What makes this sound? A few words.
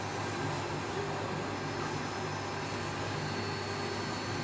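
CNC router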